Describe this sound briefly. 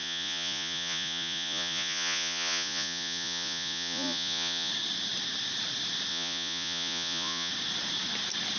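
Steady high drone of insects.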